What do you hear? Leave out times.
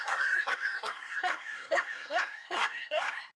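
A high-pitched voice.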